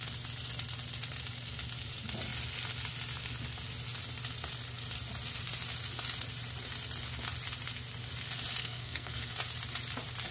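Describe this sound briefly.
Sliced onions sizzling in hot oil in a frying pan.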